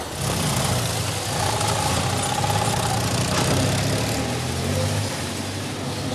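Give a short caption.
A few sharp footsteps on pavement.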